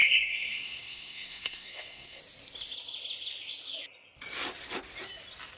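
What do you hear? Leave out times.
Small birds chirping and trilling in quick repeated phrases.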